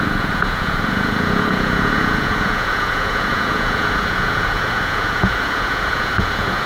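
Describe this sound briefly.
A fast mountain stream rushing over boulders, a steady hiss of water.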